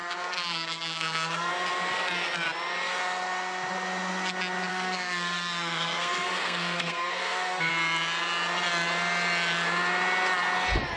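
Cordless electric hand planer running, its cutter head shaving the face of a rough-milled cedar board. The motor whine dips and recovers in pitch as the blades bite, spinning up at the start and winding down near the end.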